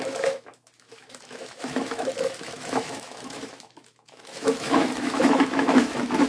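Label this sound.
plastic bag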